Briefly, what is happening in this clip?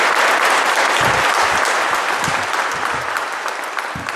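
A large audience applauding.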